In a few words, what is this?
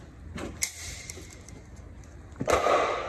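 gearbox gear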